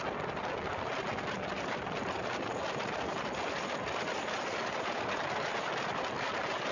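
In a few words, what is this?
boat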